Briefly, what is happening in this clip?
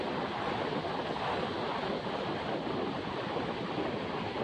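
Ocean surf breaking and washing steadily up a sandy beach, with wind blowing across the microphone.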